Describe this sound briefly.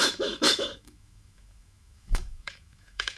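A plastic body wash bottle squeezed upside down over a plastic bucket: a click.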